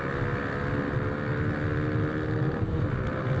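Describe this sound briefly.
Yamaha Sniper MX 135's single-cylinder engine, running a power-pipe exhaust and geared 14-39, accelerating hard through the gears.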